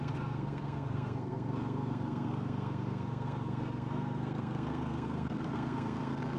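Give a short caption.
Kawasaki KLR650's single-cylinder four-stroke engine running steadily at road speed, with wind rush and tyre noise from the gravel road.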